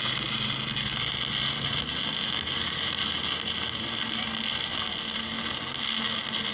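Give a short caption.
Stick (shielded metal arc) welding on steel: the electrode's arc crackling and hissing steadily.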